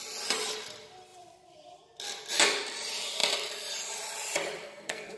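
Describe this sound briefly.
Manual push tile cutter's scoring wheel scratching across a narrow tile strip as its carriage is pushed along the rail. It comes as several long gritty scraping strokes with brief pauses between them.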